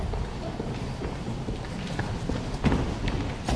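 Footsteps of a person walking away: a few spaced, separate steps over quiet room tone, the loudest about two and a half seconds in and just before the end.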